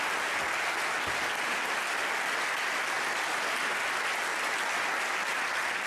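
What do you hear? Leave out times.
An audience applauding a speaker onto the podium.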